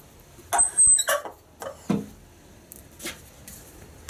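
Hand-held wooden rounder twisted onto the end of a dry maple spindle, cutting with a few rasping strokes. About a second in there is a sharp high squeak, then fainter scrapes and a tap.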